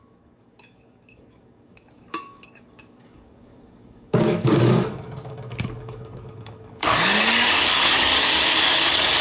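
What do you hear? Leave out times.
Countertop blender chopping celery and lime with no water added.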